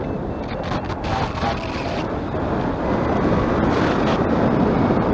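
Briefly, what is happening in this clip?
Wind buffeting the microphone of a camera in flight: a loud rushing noise that swells and eases a little.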